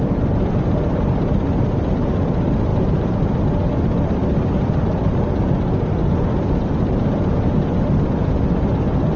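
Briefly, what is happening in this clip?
Diesel engine room of a U-boat: the diesel engines running in a loud, unchanging drone.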